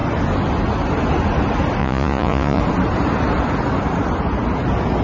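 Steady city road traffic: cars passing on the street, a continuous rushing noise with a low rumble.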